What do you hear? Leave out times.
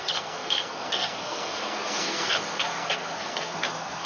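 Cooking utensils clinking and scraping at a noodle stall, in many quick, sharp strokes.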